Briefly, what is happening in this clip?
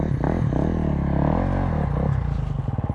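Yamaha Ténéré 700's parallel-twin engine revving up and down with the throttle.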